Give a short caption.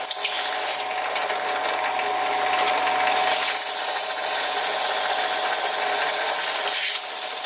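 Drill press spinning a small wooden plane knob with a steady motor hum.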